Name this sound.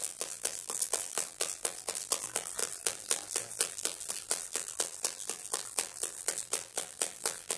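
rolling pin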